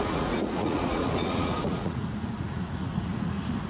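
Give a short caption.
Saxon IV K narrow-gauge steam locomotive 99 1574-5 running close by, steam hissing from around its cylinders over the knocking of its running gear.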